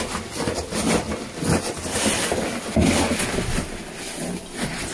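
Rustling and scraping of a cardboard shipping box and its packing being handled and emptied, with a sharp knock about three seconds in.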